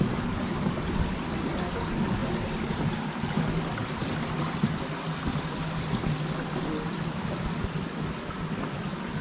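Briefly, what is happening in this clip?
Steady rushing of flowing water, like a stream or channel, with a few faint ticks over it.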